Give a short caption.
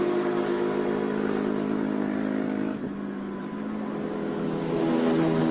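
Racing motorcycles passing one after another at full throttle, loud, each engine note dropping sharply in pitch as the bike goes by close at hand. There are several passes, in small groups, with the engines fading between them.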